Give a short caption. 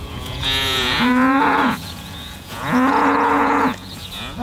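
A herd of cattle mooing loudly: about four long moos, one after another, with short pauses between.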